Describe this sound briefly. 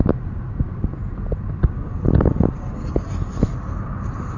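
Wind and handling noise on a phone's microphone: a low rumble with irregular soft thumps.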